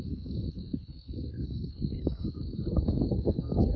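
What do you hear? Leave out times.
Steady high-pitched insect chorus buzzing over an uneven low rumble.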